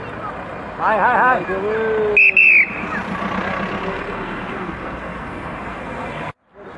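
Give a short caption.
Street background noise with voices and traffic.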